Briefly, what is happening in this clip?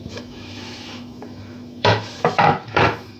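Diced cucumber and chopped greens going into a metal pan of bulgur, with soft rustling and scraping.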